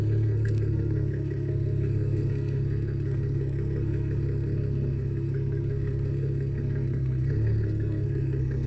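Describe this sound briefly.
2019 Dodge Challenger GT's 3.6-litre V6 idling steadily through an exhaust with Cherry Bomb Xtreme mid mufflers, deleted resonators and straight pipes to quad tips.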